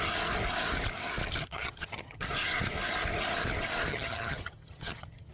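StrikeMaster Lazer hand ice auger being cranked through lake ice, its blades grinding and scraping with many small cracks, dropping away about four and a half seconds in.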